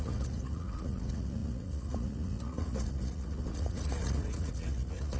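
Subaru Impreza WRX Group N rally car's turbocharged flat-four engine running under way, heard inside the cabin, with steady road and tyre rumble and a few short clicks.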